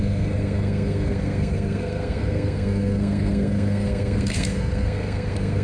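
Bow-mounted electric trolling motor on a bass boat running steadily with an even low hum. A brief rustle comes about four and a half seconds in.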